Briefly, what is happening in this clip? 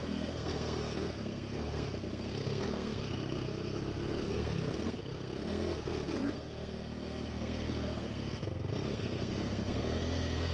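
Off-road racing motorcycle engine revving up and down without a break as the bike is ridden hard, its pitch rising and falling many times, with rattling and clatter over rough ground.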